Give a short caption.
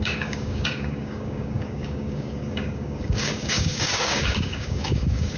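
Small clicks and scrapes of a metal spoon in a plastic yogurt cup while a baby macaque eats yogurt from it.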